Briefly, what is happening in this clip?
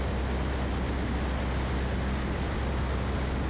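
Cessna 172's piston engine and propeller running steadily in flight: a constant low drone under a broad rushing noise, with no change in power.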